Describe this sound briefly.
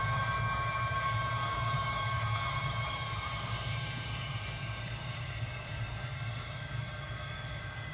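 Model train of loaded coal hopper cars rolling along the track with a continuous mechanical rattle and a faint steady whine.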